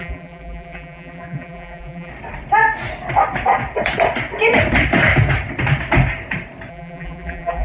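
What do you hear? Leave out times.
Dogs whining and yipping in several excited spells, with some clicks and thumps between the calls.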